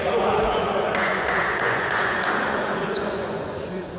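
Basketball dribbled on a gym floor, about five bounces at an even pace of roughly three a second, echoing in a large hall over players' voices; a thin high squeal comes in near the end.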